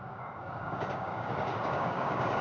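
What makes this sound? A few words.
train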